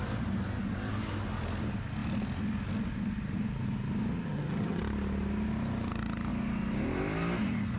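ATV engines running steadily while riding a dirt trail, with a brief rise and fall in revs near the end.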